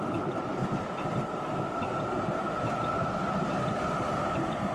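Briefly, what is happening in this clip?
Duewag GT10 NC-DU Stadtbahn tram with a thyristor chopper and DC series-wound traction motors running past, its chopper giving a steady high whine over the wheel and rail noise.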